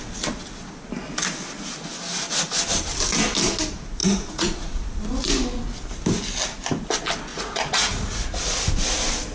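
Masking tape being pulled off the roll, torn and rubbed down by gloved hands over a laminate stair nose: an irregular string of short rips and rubbing strokes.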